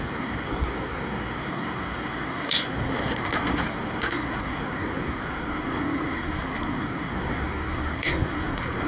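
Obsidian flakes snapping off the edge of a hafted obsidian knife blade under a pointed pressure flaker, sharpening the edge. Two sharp clicks come about two and a half seconds in and near the end, with a few fainter ticks between.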